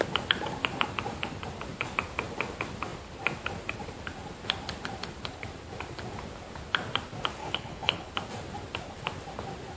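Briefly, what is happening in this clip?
Guinea pigs and a rabbit chewing hay.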